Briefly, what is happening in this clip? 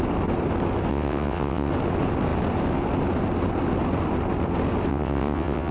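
Steady wind rush and engine and road noise from a motorcycle cruising at dual-carriageway speed, heard inside the rider's helmet, with wind coming in through the open helmet vents.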